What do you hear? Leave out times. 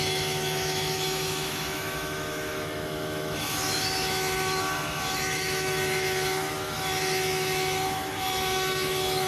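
Spindle moulder (wood shaper) running with a steady whine while a board is fed by hand along its fence past the cutter, which shapes the board's edge. The sound dips briefly a few times.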